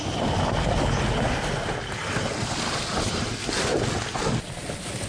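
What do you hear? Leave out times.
Electric ATV driven by four hub motors, rolling over a leaf-covered dirt trail with no engine note: tyres crunching through dry leaves and soil.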